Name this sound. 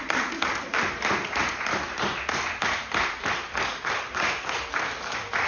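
applause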